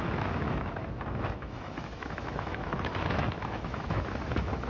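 Wind buffeting the microphone on a moving boat, a heavy low rumble over the rush and splash of water along the hull, with many short gusty crackles.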